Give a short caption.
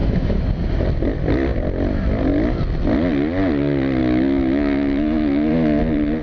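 Onboard sound of a Suzuki motocross bike's engine ridden at race pace.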